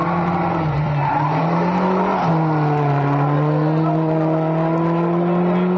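Renault Clio race car's engine under hard acceleration uphill. There is a gear change about two seconds in, then the revs climb steadily.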